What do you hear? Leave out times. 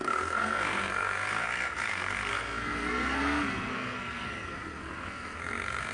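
Motorcycle engines running at low revs, idling and moving off slowly, with a steady high whine throughout.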